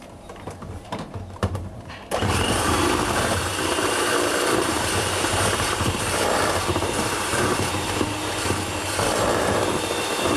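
Electric hand mixer switched on about two seconds in, then running steadily as its beaters whip egg yolk into creamed butter in a stainless steel bowl for cookie dough. Before it starts, a few light clinks of a spoon against a bowl.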